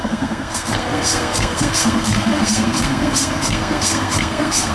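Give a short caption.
Sphere-O-Bot egg-drawing robot at work.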